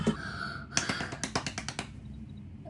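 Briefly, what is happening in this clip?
A woman laughing: a quick run of short breathy bursts.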